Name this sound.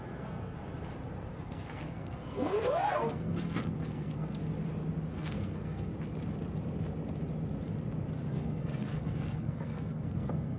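strap winch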